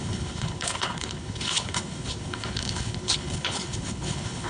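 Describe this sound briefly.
A sheet of printed paper being folded and creased flat by hand on a table: soft rustling with scattered short crackles and ticks as fingers press and run along the fold.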